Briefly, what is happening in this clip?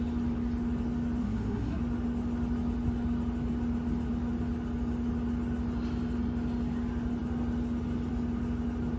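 Steady low rumble with a constant hum, like a machine running.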